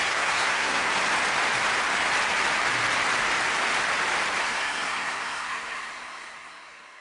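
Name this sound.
applause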